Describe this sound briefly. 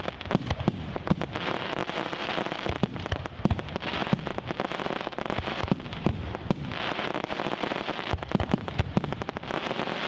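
Aerial firework shells bursting overhead with dense crackling. The first volley's crackle dies away.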